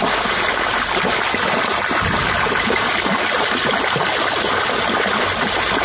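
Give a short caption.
Water from a garden hose pouring steadily into a swimming pool, splashing and bubbling where the stream hits the surface.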